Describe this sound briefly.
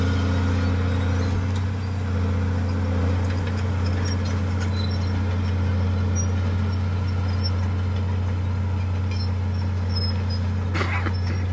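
Heavy construction machinery's diesel engine running steadily under load, a deep constant drone.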